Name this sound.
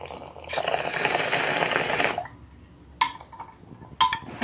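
bong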